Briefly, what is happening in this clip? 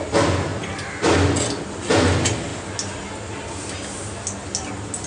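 Kitchen utensils and pots clinking and clattering several times in quick succession, some strikes ringing briefly.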